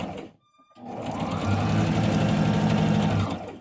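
Electric sewing machine stitching a seam in two runs. It stops about half a second in, starts again about a second in, speeds up, runs steadily, then winds down and stops shortly before the end.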